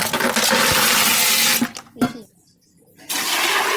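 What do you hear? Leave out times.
Water pouring and splashing into a plastic bucket in two pours with a short pause between them.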